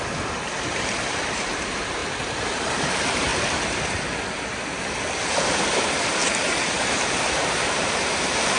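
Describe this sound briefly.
Gentle surf of a calm Black Sea.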